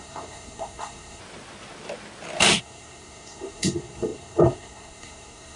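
Sparse, irregular clicks and knocks from a chaotic magnetic pendulum, whose ring-magnet bob is kicked by a relay coil pulsed by a 555 timer in its base. One sharp, loud knock comes about two and a half seconds in, followed by a quick cluster of duller knocks.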